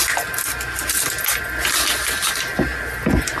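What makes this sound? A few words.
newspaper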